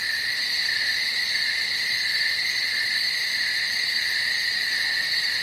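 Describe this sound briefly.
A steady night chorus of many calling animals, a dense high-pitched trilling that never pauses or changes.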